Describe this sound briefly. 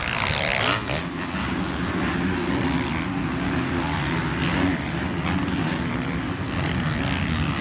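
Motocross bikes racing on a dirt track, engines revving hard and changing pitch as they pass.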